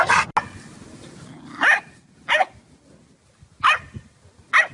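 A dog's weird drawn-out vocal noise cuts off about half a second in. Then a dog gives short single barks, several of them, spaced about a second apart.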